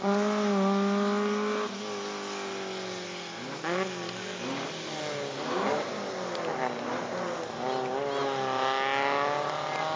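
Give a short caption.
Peugeot hatchback slalom race car's engine revving hard, its pitch climbing steeply and dropping again several times through gear changes and lifts between the cone chicanes.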